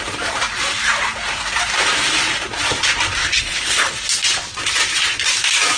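Inflated latex modeling balloons squeaking and rubbing against each other as they are twisted into lock twists, with sharper squeaks near the end.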